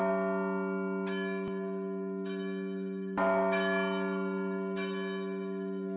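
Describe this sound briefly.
Church bells ringing before the service.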